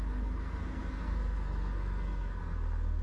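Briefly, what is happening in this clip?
Scattered knocks and clatter.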